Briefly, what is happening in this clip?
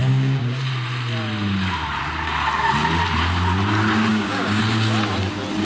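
Opel Corsa rally car's engine revving hard, its pitch climbing and dropping back several times through gear changes and lifts.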